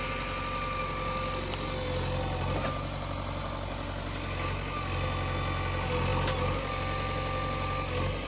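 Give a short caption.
JCB 3DX backhoe loader's diesel engine running steadily under load while the backhoe arm works through brush, with a steady whine over the engine and a few sharp knocks.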